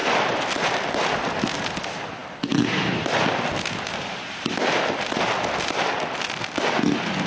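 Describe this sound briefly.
Professional fireworks display firing without pause: a dense, continuous crackle of launches and bursts.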